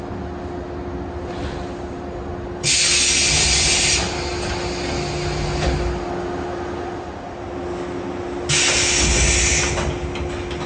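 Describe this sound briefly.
JNR 113 series electric train, a steady low rumble and hum.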